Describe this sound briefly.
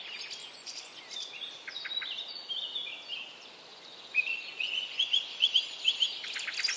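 Songbirds singing outdoors.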